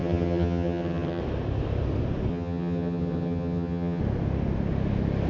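Ocean surf washing up and back over a sandy beach, a steady rushing noise.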